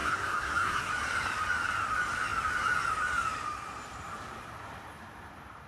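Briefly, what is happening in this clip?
Amtrak passenger train running through a station at speed.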